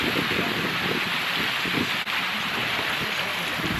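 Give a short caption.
Steady, rain-like splashing of water falling from a swimming pool's mushroom fountain, with gusty wind on the microphone.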